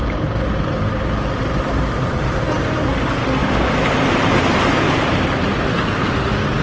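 Wind buffeting the microphone and small waves washing against breakwater rocks, with a steady low drone of fishing-boat engines out on the water. The wash swells about halfway through.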